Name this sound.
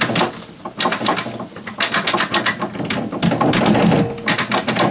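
door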